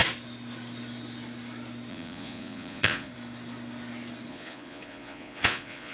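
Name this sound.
kitchen knife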